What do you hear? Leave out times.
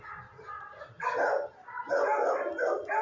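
Dogs in shelter kennels barking in rapid, near-continuous volleys.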